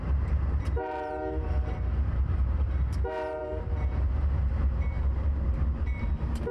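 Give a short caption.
Union Pacific diesel locomotives running as they approach and pass close by, a steady low engine rumble with wheels on rail.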